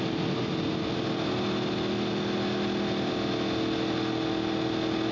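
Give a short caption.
2015 Yamaha R1M's crossplane inline-four (CP4) engine running through an Akrapovic exhaust at steady revs, a constant drone that holds its pitch.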